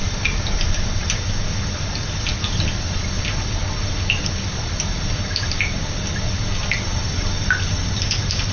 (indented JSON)
{
  "title": "Unnamed Road, Malton, UK - pulling the bath plug ...",
  "date": "2020-11-20 18:05:00",
  "description": "pulling the bath plug ... olympus ls 14 integral mics ... on a tripod ...",
  "latitude": "54.12",
  "longitude": "-0.54",
  "altitude": "76",
  "timezone": "Europe/London"
}